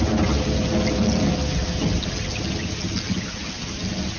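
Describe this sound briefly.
Swamp ambience from a film soundtrack: a dense, rain-like wash of noise over a low rumble.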